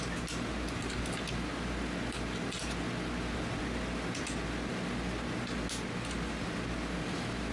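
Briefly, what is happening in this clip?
Scattered clicks of hand tools on metal under the hood.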